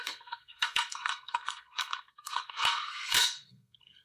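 Steel bolt carrier group of an HK SP5 pistol being slid into its stamped sheet-metal receiver: a run of metallic clicks and scrapes, with sharper clacks about a second in and near the end, the loudest just before it stops.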